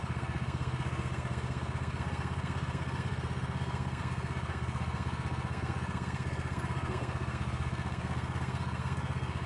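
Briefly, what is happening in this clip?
The small gasoline engine on a Woodland Mills HM130MAX portable bandsaw mill running at a steady speed.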